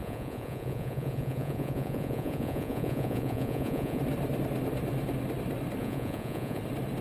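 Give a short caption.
110 hp Case steam traction engine working against a brake, its exhaust running steadily from the stack.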